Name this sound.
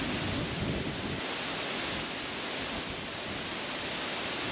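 wind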